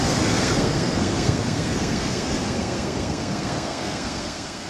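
Ocean surf breaking and washing up onto a sandy beach, a steady rushing wash that fades out gradually toward the end.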